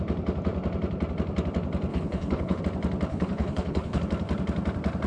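Small fishing boat's engine running steadily, a rapid, even pulsing beat.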